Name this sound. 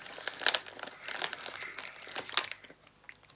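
snack wrapper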